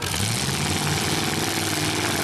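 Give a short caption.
Eight-cylinder demolition derby car engines running hard under load, their pitch rising and falling as the cars push against each other.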